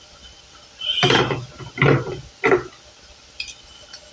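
LEGO plastic parts being handled and pulled apart: three short clattering knocks, about a second in, at two seconds and just under three seconds.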